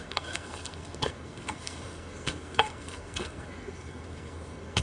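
Metal digging bar stabbing and scraping into dry, stony soil: a string of irregular sharp knocks and scrapes, the loudest about two and a half seconds in and another near the end.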